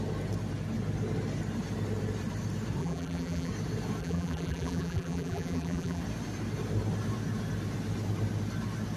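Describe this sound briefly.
A lobster boat's engine running steadily under way, a constant low hum, with water rushing past the hull.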